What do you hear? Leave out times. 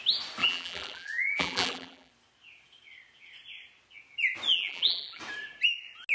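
A caged green-winged saltator (trinca-ferro) singing loud whistled phrases of two to four mostly rising notes.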